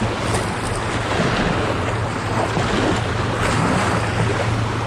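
Small waves washing on the shore with wind buffeting the microphone, rising and falling gently, over a steady low hum.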